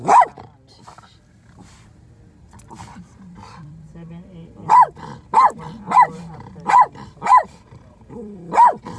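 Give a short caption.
Small white fluffy dog barking in short, sharp yaps.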